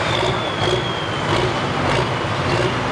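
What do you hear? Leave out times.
Turbocharged diesel engine of a John Deere hot farm pulling tractor run at full throttle under load.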